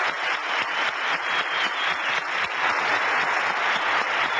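Audience applauding: dense, steady clapping that grows a little louder toward the end.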